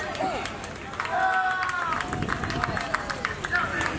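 Voices at a baseball field calling out and shouting, with a couple of long drawn-out calls, and scattered short sharp clicks in the second half.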